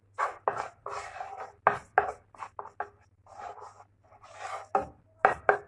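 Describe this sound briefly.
Wooden spatula scraping and pushing melting margarine around a nonstick frying pan in quick, irregular strokes, with a few sharper knocks of the spatula against the pan.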